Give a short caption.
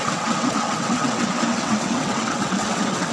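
Steady rushing, splashing noise of water pouring into a concrete fish pond from an inflow, with a constant mechanical hum under it like a small motor running.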